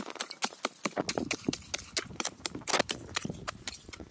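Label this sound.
hoe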